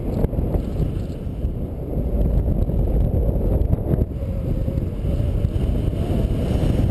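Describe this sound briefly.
Wind rushing over the microphone during paraglider flight: a loud, low rumbling noise that swells and eases in gusts.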